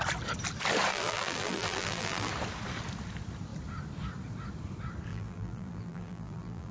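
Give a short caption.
A dog splashing as it bounds from the shallows into creek water.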